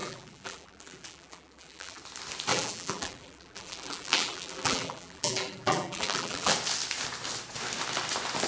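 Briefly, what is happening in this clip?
Plastic courier mailer and bubble wrap being pulled apart and unwrapped by hand: irregular crinkling and rustling with frequent short crackles.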